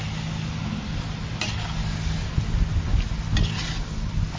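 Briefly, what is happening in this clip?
Duck meat frying in masala in a black kadai over a wood fire, sizzling steadily while a perforated metal spatula stirs it.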